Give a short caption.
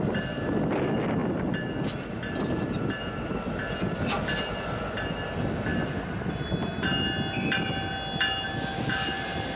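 Diesel freight locomotives rumbling.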